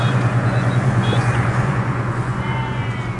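A steady low hum under a background hiss, with a few faint, thin high-pitched calls, one a little longer about two and a half seconds in.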